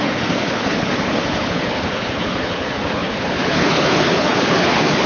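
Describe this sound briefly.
Steady rushing noise of fast-moving river water.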